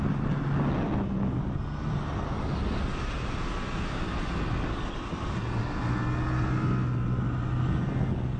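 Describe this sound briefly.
Yamaha YZF-R7's parallel-twin engine heard from on board at speed, its revs rising and falling as it is ridden hard.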